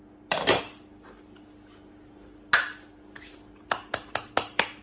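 Cutlery knocking against a plate while eating: two short scraping sounds, then a quick run of about six sharp clicks near the end.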